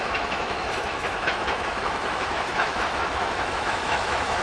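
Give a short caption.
BR Standard Class 4 2-6-0 steam locomotive 76079 hauling coaches toward the listener, its rumble growing slowly louder, with scattered sharp clicks from the wheels on the track.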